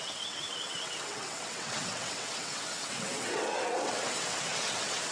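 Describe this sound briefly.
A herd of Bornean elephants leaving a river through water and tall grass, with steady splashing and rustling.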